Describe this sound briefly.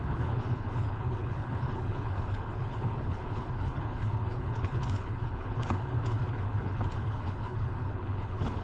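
Steady low rumble of wind and road noise on a GoPro Hero10 Black's microphone during a bike ride.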